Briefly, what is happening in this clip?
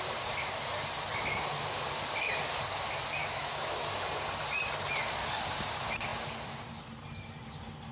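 Outdoor ambience.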